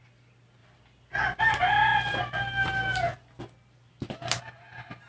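Squeaky rubber chicken toy being squeezed in a puppy's bite, giving one long crow-like squawk of about two seconds, then a few short squeaks.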